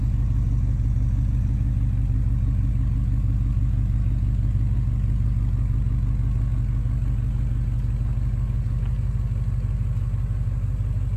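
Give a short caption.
1968 Chevy C-10 panel truck's 327 four-barrel V8 idling steadily.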